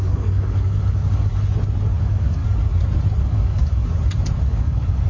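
Engine of the vehicle being ridden in running steadily under way, with a strong constant low hum and road rumble; two faint clicks about two-thirds of the way through.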